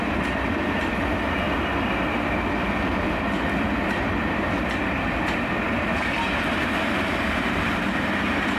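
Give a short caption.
Trains moving through a station.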